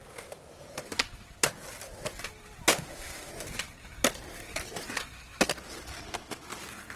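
Skateboard wheels rolling on concrete, broken by a string of sharp clacks as the board pops and lands, the loudest about two and a half seconds in. Midway the deck slides along a metal stair handrail.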